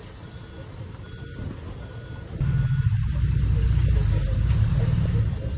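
Heavy construction machinery running: a low diesel engine rumble that becomes much louder about two and a half seconds in and drops back just before the end. A faint reversing alarm beeps about once a second.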